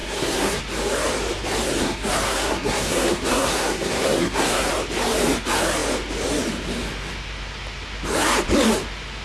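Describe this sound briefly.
Fingers rubbing and scratching across the fabric-covered hard shell of a microphone case.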